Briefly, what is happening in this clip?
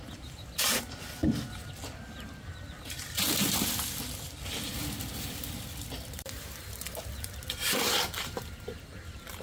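Soil being scraped and pushed across a wire-mesh sieve with a long-handled tool.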